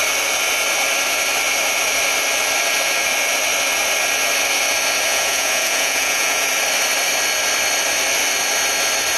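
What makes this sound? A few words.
heat gun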